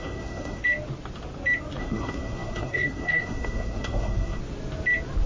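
Microwave oven keypad beeping as its buttons are pressed to set the kitchen timer: five short high beeps, unevenly spaced, two of them close together about three seconds in.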